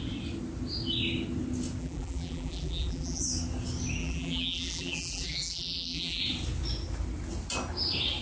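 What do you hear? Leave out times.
Songbirds chirping and singing faintly, many short high chirps and whistled notes overlapping, over a low steady hum.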